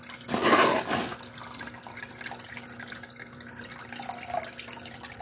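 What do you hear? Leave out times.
Water trickling steadily through a small electric recirculating toolbox sluice, over a faint steady pump hum. A metal scoop scrapes and tips gravel from a plastic gold pan into the water in a few louder bursts.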